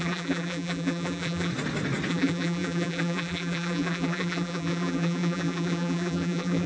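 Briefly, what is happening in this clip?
Steam traction engine running as it hauls wagons, with a steady steam hiss and rapid, regular beats from the engine.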